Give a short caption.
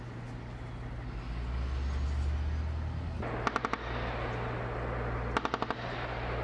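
Armoured military truck's engine running steadily as it drives.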